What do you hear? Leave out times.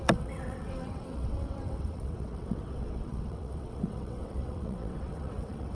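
Honeybees buzzing over an open hive: a steady hum with individual bees droning past, their pitch rising and fading.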